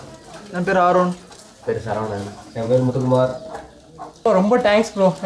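Men's voices talking in short phrases, with a low, steady cooing, typical of pigeons or doves, in between and under the words.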